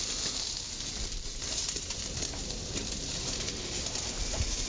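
Pork shashlik skewers sizzling over glowing charcoal with no flame: a steady high hiss.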